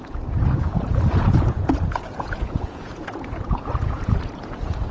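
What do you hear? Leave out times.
Double-bladed kayak paddle dipping into calm sea water, stroke after stroke, with splashes and drips, while wind rumbles on the microphone in uneven gusts.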